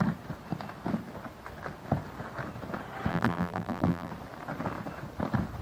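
Horse's hooves thudding and scuffing in deep loose sand as it side-passes quickly, spraying sand. The hits are irregular, about two a second, with the loudest near the end.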